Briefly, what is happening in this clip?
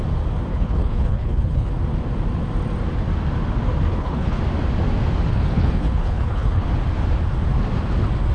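Car driving along a road: a steady low rumble of tyre, engine and wind noise, with wind on the microphone.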